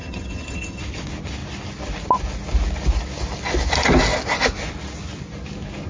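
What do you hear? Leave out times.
Soft detailing brush scrubbing soapy foam on a car's rear wiper and spoiler edge: a quiet, wet rubbing.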